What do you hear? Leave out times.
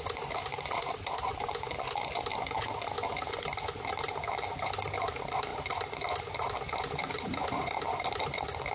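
Märklin 16051 model steam engine running steadily: rapid, even exhaust chuffing through its chuff pot, with steam hiss and a light rattle from the running gear.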